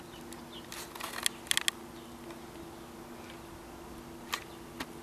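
A few sharp clicks and taps from the camera being handled and moved, over a faint steady low hum.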